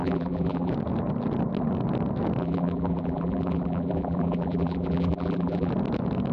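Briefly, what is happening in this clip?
Steady rush of wind over an action camera's microphone on a road bike descending at about 30 mph.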